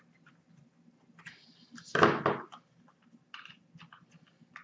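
A screwdriver is set down on the hard tabletop about one and a half seconds in, a short clattering knock. Light metallic clicks of the revolver's small parts being handled come before and after it.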